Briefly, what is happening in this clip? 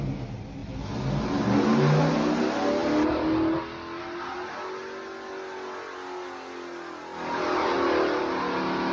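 600 cubic inch big block Chevrolet V8 running on an engine dynamometer.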